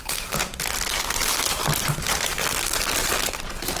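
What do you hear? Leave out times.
Clear plastic wrapping crinkling and rustling as boxed cuticle nippers are unwrapped and handled.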